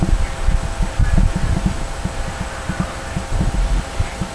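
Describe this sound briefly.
Irregular low thuds and rumbling from handling as a disposable diaper is pressed into place and fastened on a silicone baby doll lying on a cushion, over a faint steady hum.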